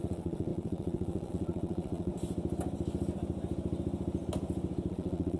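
Small motorcycle engine idling steadily, a rapid even putter, with a few faint clicks over it.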